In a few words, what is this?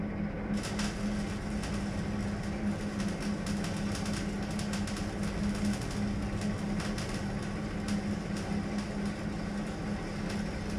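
arc welder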